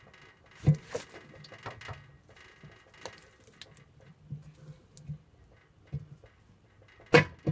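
Honda S2000 AP2 transmission case halves, both bare cast aluminium, clinking and scraping against each other as the housing is wiggled into line with its dowel pins. Sharp metal clunks come about half a second in and again near the end, where the housing drops into place.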